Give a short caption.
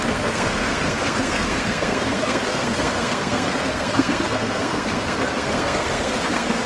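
Small spring creek flowing: a steady rush of running water.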